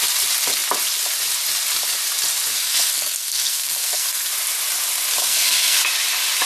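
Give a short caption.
Sliced onions sizzling in hot oil in a nonstick frying pan, a steady hiss with scattered small crackles and pops, stirred with a wooden spoon.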